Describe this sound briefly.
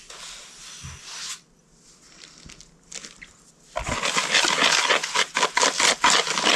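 Egg yolks being beaten with a hand whisk in a bowl.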